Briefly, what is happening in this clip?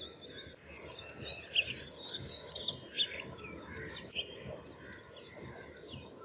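Birds chirping in bursts of short, high twittering phrases over a steady low rushing noise.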